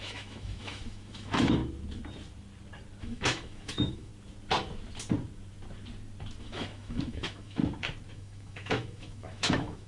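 Irregular clicks and knocks of hands and tools working on a motorcycle, about a dozen scattered through, the loudest a little under one and a half seconds in, over a low steady hum.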